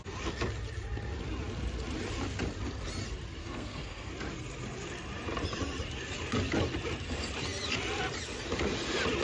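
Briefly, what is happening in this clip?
Small-scale RC crawler trucks working over rock: their small electric motors and drivetrains running, with scattered clicks and knocks of tyres and bodies against the stone, over a low rumble.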